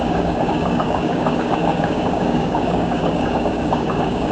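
Flour-coated roast frying in hot grease in a roasting pan: a steady sizzle with many small crackles.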